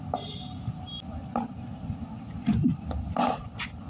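A series of sharp knocks during cricket net practice, the crispest about one and a half seconds in, typical of a cricket bat striking the ball, followed by a double knock and a short rattling clatter a little after three seconds.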